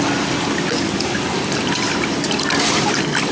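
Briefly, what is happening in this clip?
Young macaques splashing and sloshing in a large clay basin of muddy water: scattered small splashes and drips come in a few clusters, over a steady low background rumble.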